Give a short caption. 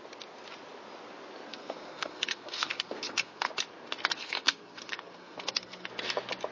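A small screwdriver scraping and picking packed plant debris out of a chainsaw's brake band and clutch area, making irregular metallic scratches and clicks. The debris is jamming the brake.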